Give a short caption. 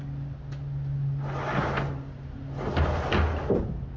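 Plywood truck bed slide pushed in on one-inch roller bearings.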